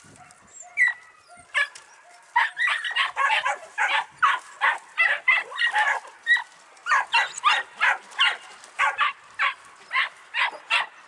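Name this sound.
dog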